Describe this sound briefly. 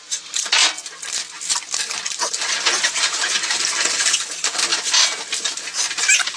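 Adhesive aluminum foil tape and flexible aluminum dryer duct crinkling and crackling as hands press the tape around the duct joint, with a few sharper snaps.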